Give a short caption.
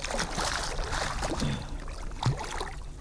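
A hooked red drum thrashing at the surface beside a kayak, with repeated sharp splashes, while a man makes a few wordless exclamations.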